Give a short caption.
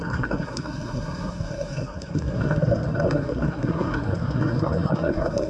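Water gurgling and bubbling, heard muffled through a camera underwater on a scuba dive.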